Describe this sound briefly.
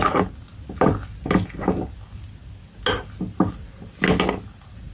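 Metal spoon stirring glitter glue and fake snow in a cut-glass bowl: irregular clinks and short scrapes of the spoon against the glass.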